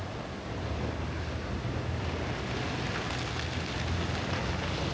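Sea-Doo personal watercraft running at speed: a steady engine drone under the rush and hiss of its spray, growing louder about half a second in.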